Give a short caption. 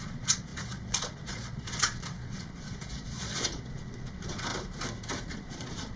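Thin vacuum-formed plastic sheet crackling and clicking as it is flexed back and forth along knife-scored lines and snapped apart, in a run of irregular sharp clicks.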